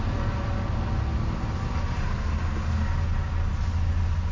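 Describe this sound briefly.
Road traffic on a city road.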